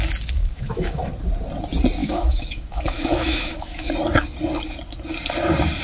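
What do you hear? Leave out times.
A person biting and chewing a slice of pizza, faint crunching and mouth clicks now and then.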